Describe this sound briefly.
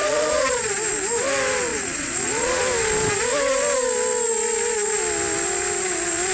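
EMAX Nighthawk Pro 280 racing quadcopter's four brushless motors and propellers whining, heard through its onboard camera, the pitch rising and falling constantly with the throttle. A steady high-pitched tone sits above the motor whine throughout.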